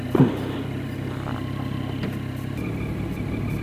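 Triumph Street Triple 675R's 675 cc inline three-cylinder engine running at a steady cruise under the rider, with road and wind noise. Its note changes about three seconds in.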